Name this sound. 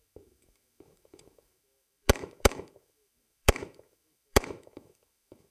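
pistol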